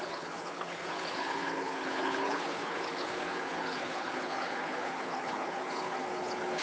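Boat's outboard motor running steadily, a droning hum whose pitch shifts slightly about one and a half seconds in.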